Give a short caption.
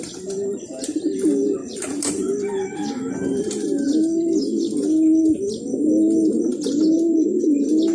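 A loft full of racing pigeons cooing together, a steady chorus of many low, overlapping coos, broken by a few short rustling bursts.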